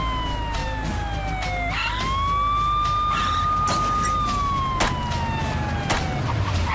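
Police car siren wailing: a high held tone slides down, sweeps back up about two seconds in, holds, then slides down again. A steady low rumble runs underneath.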